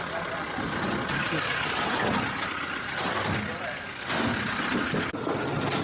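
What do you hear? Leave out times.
Small goods truck's engine running at idle.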